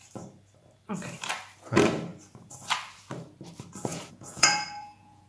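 Hands kneading soft pastry dough in a stainless steel bowl with extra flour: irregular knocks and rubbing against the bowl, which rings briefly near the end.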